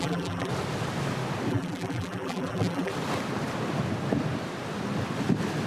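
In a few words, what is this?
boat and surf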